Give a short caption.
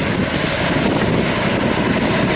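Boeing 737-800's CFM56-7B jet engines at taxi power as the airliner taxis past: a steady jet noise with a faint whine.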